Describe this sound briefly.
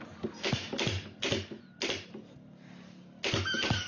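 Pneumatic nail gun firing nails into wooden boards: sharp single shots, irregularly spaced and sometimes in quick runs of two or three.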